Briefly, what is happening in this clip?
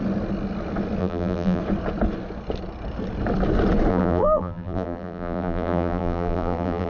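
Mountain bike rolling fast down a dirt trail.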